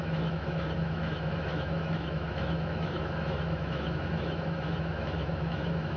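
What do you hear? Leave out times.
Harrison 12-inch swing lathe running steadily, spinning a cast steam-locomotive cylinder block while a boring bar takes a light cut through the bore.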